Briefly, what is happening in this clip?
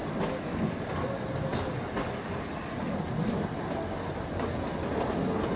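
Narrow-gauge passenger carriage running along the track, heard from an open window: a steady rumble of wheels on rail with irregular clicking over the rail joints.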